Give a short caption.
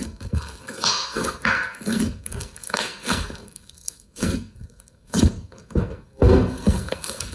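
Glossy slime being stretched, poked and squeezed by hand, giving a run of sticky clicks and crackles.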